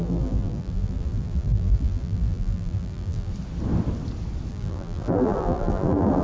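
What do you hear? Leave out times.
Thunderstorm.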